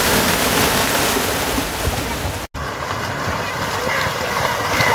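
Noisy open-air crowd: spectators' voices chattering and calling over a steady rush of wind-like noise, with the sound dropping out for an instant about two and a half seconds in.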